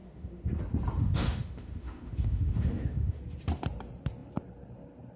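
Handling noise from a handheld camera being moved and repositioned: irregular bumping and rustling, then a few sharp clicks or taps about three seconds in.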